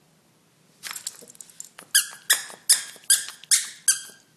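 Squeaker inside a plush stuffed carrot dog toy squeaking as a dog bites down on it: a few faint squeaks, then six loud squeaks in an even rhythm, about two or three a second.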